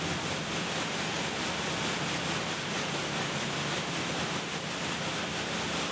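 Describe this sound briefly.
1977 Datsun 620 pickup's four-cylinder engine running hard on a chassis dyno on a straight shot of nitrous, with no tuning and no oil pressure.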